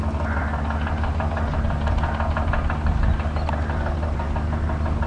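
New Holland 6050 tractor's diesel engine running steadily under load while pulling a four-furrow plough through the soil, with faint rapid clicking through the middle.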